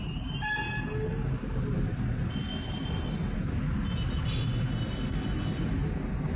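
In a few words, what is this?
street traffic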